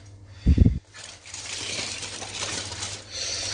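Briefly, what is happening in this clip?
Aluminium foil crinkling and rustling in bursts as it is peeled off a cooking pot.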